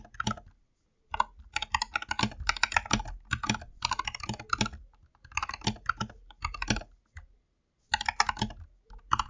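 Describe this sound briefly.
Typing on a Lofree 1% transparent 68-key mechanical keyboard.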